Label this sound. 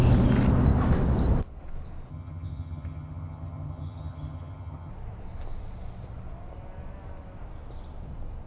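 birds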